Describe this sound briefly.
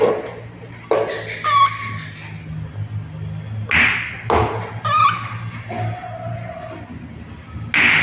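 A handful of sharp knocks and clacks from hard balls and a plastic baby bottle bumping on a plastic chair as a baby monkey handles them.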